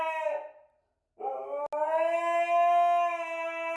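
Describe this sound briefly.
Siberian husky howling: two long, steady howls.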